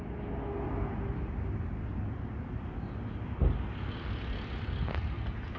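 Wind noise on the microphone while moving along a road, a fluctuating low rush, with one sharp thump about three seconds in.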